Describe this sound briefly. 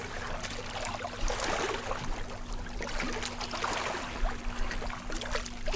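Shallow seawater lapping and sloshing over rocks in irregular surges.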